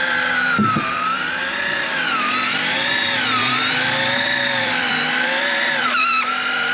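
Daiwa Tanacom 1000 electric fishing reel's motor whining as it winds line in at full speed. Its pitch dips and rises again about every second and a half as the load on the line changes.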